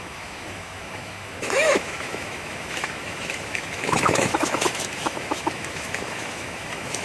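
A single short call from a red junglefowl about two seconds in, then dry leaves crackling and clicking as the trap is handled by hand, loudest around four seconds in.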